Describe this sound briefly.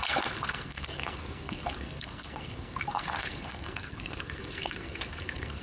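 Shallow muddy water splashing and sloshing in irregular bursts as hands grope inside a bamboo plunge basket trap for fish.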